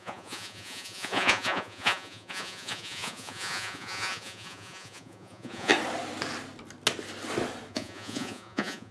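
Paper rustling and handling noise as a magazine and a printed sheet are moved and laid flat on a table, with a few sharp knocks in the second half as a large plastic tub of Mod Podge is picked up and handled.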